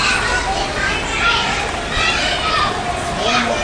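Children's voices calling out as they play, high-pitched and continuing throughout.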